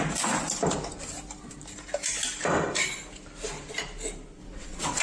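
Metal clinks and knocks as a Fiat 1.3 Multijet cylinder head is set and shifted in the steel holding fixture of a head-surfacing machine, a scattered series of sharp knocks with the loudest about two and a half seconds in.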